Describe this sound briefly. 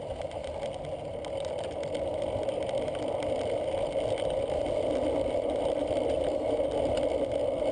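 Steady hum and rumble of a cyclocross bike riding over grass and dirt, heard through a camera mounted on its handlebars: knobby tyres rolling and the bike's running noise.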